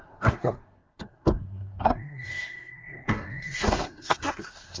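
Pickup truck running at low speed as it is inched up to a trailer hitch, a low steady hum with scattered knocks and clicks. A steady high beep starts about two seconds in and lasts nearly two seconds.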